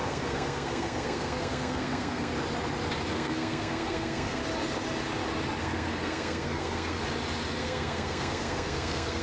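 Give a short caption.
A Kobelco hydraulic excavator's diesel engine working steadily under load, its tone shifting now and then as the boom swings and dumps dirt into a dump truck.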